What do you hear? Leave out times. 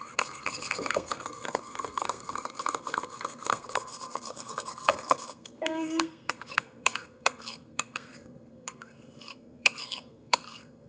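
Metal spoon stirring thick soap slime in a ceramic bowl.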